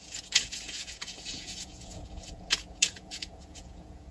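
Deck of cards being shuffled by hand: soft rustling with a handful of sharp clicks and snaps.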